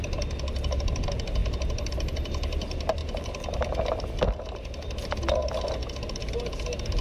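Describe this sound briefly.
A bicycle being pushed along stone and cobbled pavement: a steady low rumble with a fast, even rattle from the rolling wheels and the bike-mounted camera. Street noise and passing voices sit underneath.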